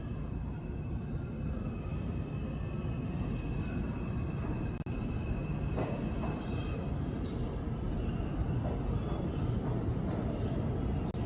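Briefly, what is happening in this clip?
New York City Subway M train of R160 cars pulling into an underground station: a steady rumble of wheels on the rails that grows louder as it approaches, with high squealing tones.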